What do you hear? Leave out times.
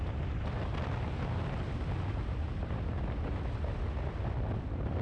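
Heavy wind noise buffeting the microphone of an electric motorcycle ridden at highway speed: a loud, steady whoosh with a deep low rumble.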